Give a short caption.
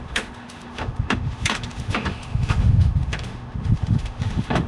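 A fire-damaged computer case being handled on a pickup tailgate: scattered knocks and clicks.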